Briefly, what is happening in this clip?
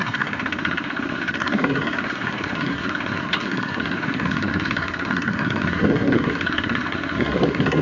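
Small single-cylinder diesel engine of a two-wheel walking tractor running hard as it pulls a loaded trailer through sticky mud.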